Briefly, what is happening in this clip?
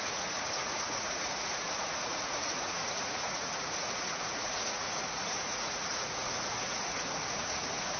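Steady rain falling on garden foliage and ground: a dense, even hiss with scattered drop ticks.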